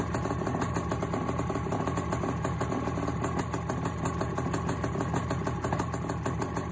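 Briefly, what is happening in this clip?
Suzuki T500's air-cooled two-stroke parallel-twin engine running at a steady idle through its twin exhausts.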